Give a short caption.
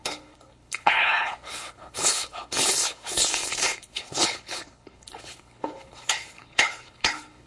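A spoon clinking and scraping against a stainless steel pan in quick repeated strokes while rice in broth is scooped up and eaten.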